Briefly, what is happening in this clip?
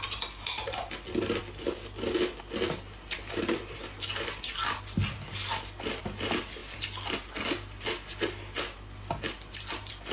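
Hard clear ice cubes crunched and chewed close to the microphone in many irregular, crackly bites, with cubes clinking against each other as they are picked from a heap in a freezer drawer. A steady low hum runs underneath.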